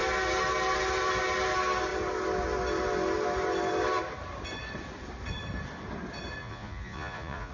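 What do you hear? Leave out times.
Strasburg Rail Road No. 90's steam whistle, heard from a passenger coach, blowing two long blasts, a short one and a long one: the grade-crossing signal. Underneath is the steady rumble and click of the coach's wheels over the rail joints.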